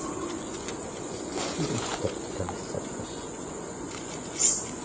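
Insects calling in one steady, unbroken high-pitched tone, with a few faint ticks over it.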